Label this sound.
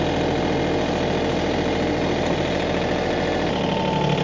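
tractor engine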